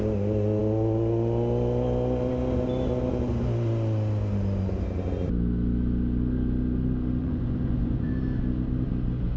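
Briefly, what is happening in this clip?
Loud motorcycle engine and exhaust under way, its pitch climbing as the revs build, holding, dropping and climbing again.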